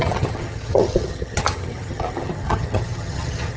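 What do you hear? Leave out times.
Chunks of peeled sweet potato tipped off a wooden chopping board into a pot of boiling water.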